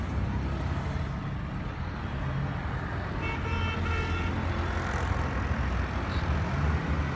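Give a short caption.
Road and traffic noise heard from a moving car.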